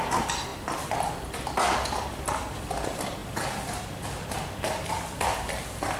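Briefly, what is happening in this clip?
Horse's hooves clip-clopping at a walk on hard paved ground.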